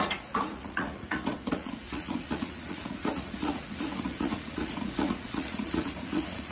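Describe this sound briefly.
Udon noodles with egg and onion sizzling in a carbon-steel wok while a stainless steel ladle stirs and scrapes them, with frequent quick clinks of the ladle against the wok.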